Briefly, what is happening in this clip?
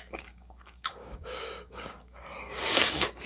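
Close-miked chewing and biting of spicy tteokbokki (rice cakes and fish cake in sauce), with a steady run of small mouth clicks.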